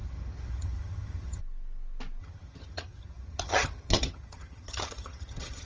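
Plastic wrapping being torn and crinkled off a sealed Topps Tier One trading-card box, a run of sharp crackles starting about one and a half seconds in.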